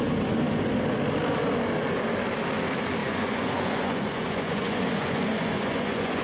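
Go-kart engines running at racing speed, a loud, steady engine drone.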